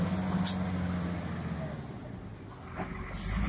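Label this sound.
wheel loader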